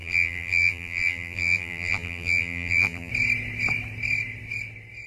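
Cricket chirping steadily at about three chirps a second, fading out near the end.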